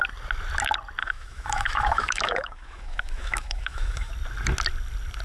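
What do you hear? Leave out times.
Sea water lapping, splashing and gurgling around a camera held at the waterline, with many sharp water clicks over a low steady rumble.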